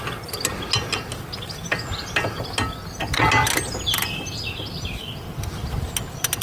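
Ratchet wrench with a 15 mm socket clicking in short irregular spurts as it winds in the front brake caliper carrier bolts, with a quick run of clicks near the end.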